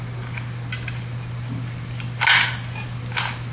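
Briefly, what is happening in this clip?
Handling clicks and knocks of a hot glue gun loaded with sealing wax as it is brought to a ceramic plate and squeezes out a puddle of wax.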